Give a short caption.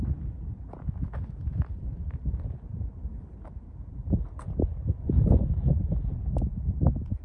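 Wind buffeting the microphone with an uneven low rumble, over scattered footsteps and small crunches on gravel and dirt and a few light clicks. No gunshot is heard.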